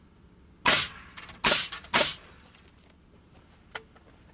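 Pneumatic framing nailer firing three nails into a wooden common rafter. The first shot comes about a second in, then two more close together.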